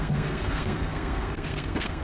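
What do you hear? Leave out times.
A white cardboard laptop box being opened and its contents handled.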